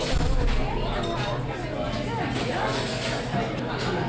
Schwäbisch Gmünd, Deutschland - Mensa
University of Design, Lunch Break in the Mensa